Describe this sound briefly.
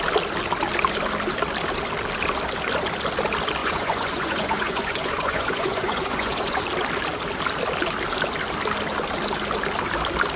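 Running water, a steady babbling stream with a fine crackle and no breaks. A faint steady low tone lies underneath.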